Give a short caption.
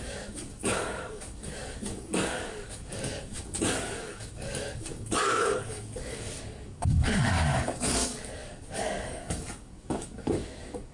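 Heavy, wheezing breathing with short sharp exhales from a man working through kettlebell swings.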